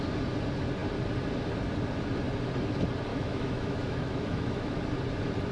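Steady cabin noise of a car moving slowly in traffic on a wet road: engine hum and tyre noise.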